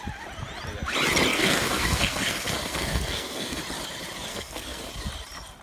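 Electric RC rock crawler climbing a steep hill of loose dirt and rock, with drivetrain whine and tires spinning and throwing gravel. The noise swells about a second in and fades near the end as the crawler pulls away.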